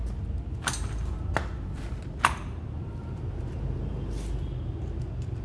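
Sharp clicks and clinks of a plastic scooter cover and a screwdriver being handled and set down: three louder ones between about a half and two seconds in, the last the loudest, with a few fainter ticks, over a steady low rumble.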